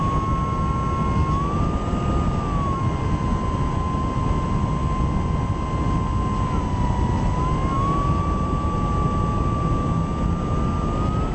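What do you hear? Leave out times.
E-flite Apprentice S 15e RC trainer plane's brushless electric motor and propeller whining in flight, the pitch rising and falling with the throttle.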